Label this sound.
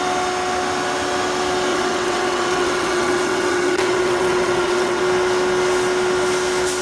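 air compressor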